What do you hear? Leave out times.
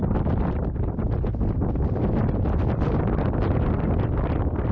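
Strong wind buffeting the microphone.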